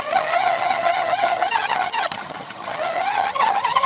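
Brushless electric motor of a radio-controlled catamaran speedboat whining at speed, its pitch wavering, with hull and spray noise. The whine drops out briefly about halfway, then comes back and rises in pitch near the end.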